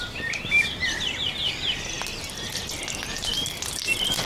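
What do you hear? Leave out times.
Small birds chirping and twittering steadily, with a few sharp clicks and taps.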